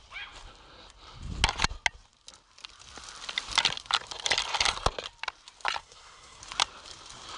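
Dry twigs, brambles and reeds snapping, crackling and scraping against the camera while pushing through a dense thicket, with hunting dogs barking.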